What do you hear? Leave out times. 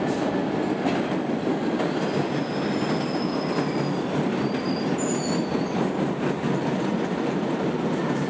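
MBTA Red Line subway train rumbling along the rails through the station.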